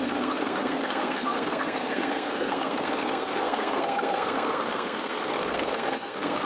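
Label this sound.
freight train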